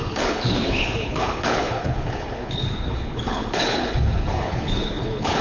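Squash rally: the ball cracks off rackets and walls every second or so, amid short high squeaks of court shoes on the wooden floor.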